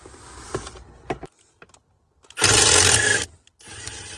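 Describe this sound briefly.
Cordless drill/driver on a long extension and socket, loosening the steering column's mounting bolts. It runs in several short bursts, with metal tools clinking and scraping in between.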